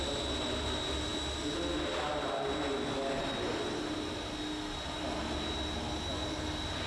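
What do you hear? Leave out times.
Eachine E129 micro RC helicopter hovering, its electric motor and spinning rotors giving a steady high whine that dips slightly now and then as it manoeuvres.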